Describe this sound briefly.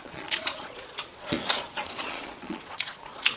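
Close-miked eating of rice and fried chicken: wet chewing and lip smacks, a dense, irregular string of short clicks.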